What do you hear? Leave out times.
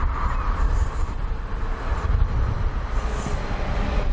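Class 172 Turbostar diesel multiple unit approaching and running in along the platform.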